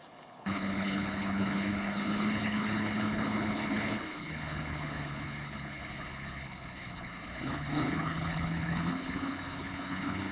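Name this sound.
tractor engine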